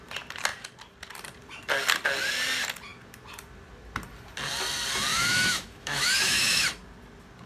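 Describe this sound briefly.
Cordless Makita drill driver run in about six short trigger bursts as it drives a screw into hard wood.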